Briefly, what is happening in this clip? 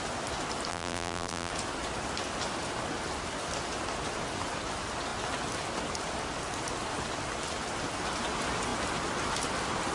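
Steady rain pattering on a window pane, an even hiss with scattered sharp drop ticks.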